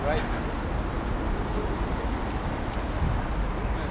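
Steady outdoor city ambience on a phone microphone, with a low rumble of wind on the microphone and a brief faint voice just after the start.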